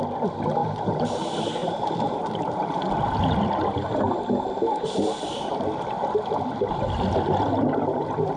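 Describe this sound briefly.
Scuba diver breathing through a regulator underwater.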